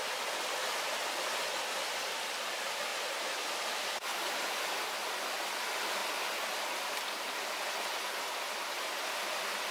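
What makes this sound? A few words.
stream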